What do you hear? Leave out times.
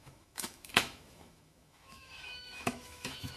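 Stiff cardboard pages and flaps of a lift-the-flap board book being handled, with a few sharp taps and clicks.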